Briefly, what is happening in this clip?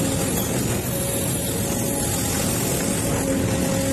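Hydraulic excavator's diesel engine running steadily under working load, with a steady whine over it, heard from the operator's cab.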